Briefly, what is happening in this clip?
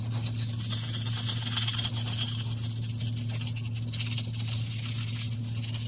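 Toothbrush bristles scrubbing a model-train frame in a tub of soapy water: a quick run of scratchy brushing strokes.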